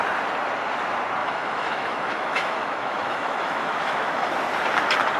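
Amtrak electric train of Amfleet coaches passing: a steady rush of steel wheels on rail, with two sharp clicks, one about two and a half seconds in and one near the end.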